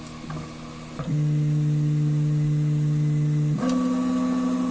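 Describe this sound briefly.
Original Prusa i3 MK3 3D printer printing.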